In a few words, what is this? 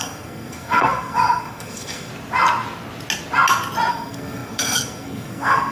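dog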